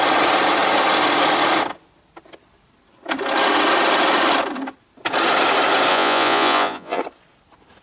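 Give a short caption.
Sewing machine stitching fabric strips together in three steady runs.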